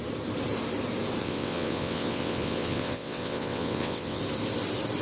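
Pieces of liver (kaleji) frying in hot onion-and-spice masala in an aluminium karahi, just after they go in: a steady sizzling hiss.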